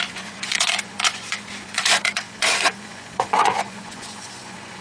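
Handling noise of a Hinderer XM-24 folding knife being drawn out of a leather pouch sheath and turned over in the hands: an irregular run of leather rustles, scrapes and small clicks that stops about three and a half seconds in.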